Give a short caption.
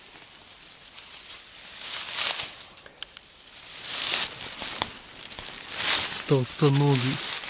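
Dry grass and fallen leaves rustling and crackling as the mushroom picker pushes through and crouches at ground level.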